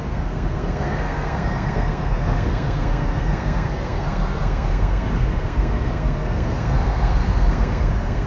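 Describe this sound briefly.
Steady low rumble of a car driving slowly in city traffic, heard from inside the cabin: engine and tyre noise.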